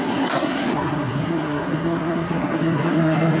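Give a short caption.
Hand hammer striking red-hot rebar steel on a steel post anvil.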